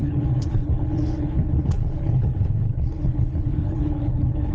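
Riding noise on a Jetson Bolt Pro electric bike: a steady low rumble of wind on the microphone and tyres rolling on concrete, with a steady hum that fades in and out.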